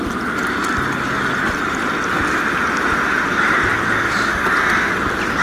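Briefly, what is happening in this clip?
Oil sizzling in a frying pan on a camping-gas burner as sliced chilli fries.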